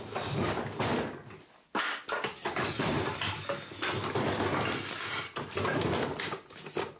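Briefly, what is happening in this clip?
Wheels of a Ryobi Link rolling tool box rolling and bumping over loose wood blocks and lumber scraps on a concrete floor, with the wood clattering and knocking as pieces are shoved aside.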